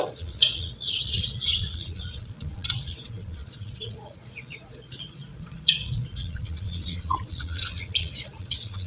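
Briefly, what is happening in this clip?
Small birds chirping: many short, high chirps come and go throughout, with scattered short clicks and taps among them.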